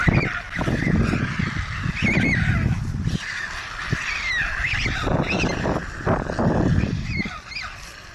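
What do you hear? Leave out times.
White stork chicks begging on the nest, a continuous clamour of chattering, honking calls. Irregular low rumbling bumps come and go under the calls.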